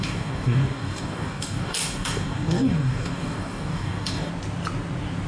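Eating at a table: a handful of sharp clicks and taps from a plastic utensil and a cardboard takeaway box being handled, the loudest about two seconds in, over a steady low room hum. A brief murmur from a voice comes shortly before the middle.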